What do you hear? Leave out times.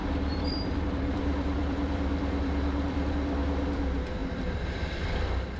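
Small Kö diesel shunting locomotive's engine idling steadily with a constant low hum while the locomotive stands.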